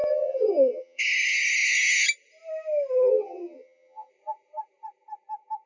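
Owl calls: a wavering call that falls in pitch, then a long harsh hissing screech, then a second falling call, and near the end a fast run of short, repeated hoots.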